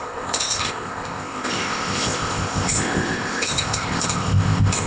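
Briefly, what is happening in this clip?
Metal-on-metal clinks and taps from an adjustable spanner working a brass hose nipple tight into the air inlet of a 1-inch pneumatic impact wrench: a few short clicks in irregular groups.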